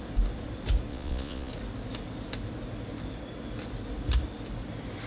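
Basketball trading cards being flipped through by hand: scattered light clicks and taps of card stock, a couple of them, about four and five seconds in, with a low knock.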